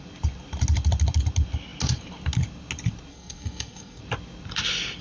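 Typing on a computer keyboard: irregular key clicks, with one louder keystroke about two seconds in.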